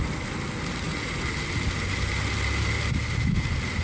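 A motor running steadily with a low hum and a faint, steady high whine while used engine oil is vacuum-drawn out through tubing into a sealed jar; a few low bumps about three seconds in.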